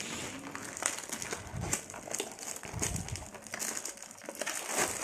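Cardboard flashlight box and its packaging being opened and handled: light crinkling and rustling, with a few soft knocks as the contents are slid out of the box.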